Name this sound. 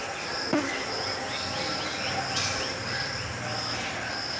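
insect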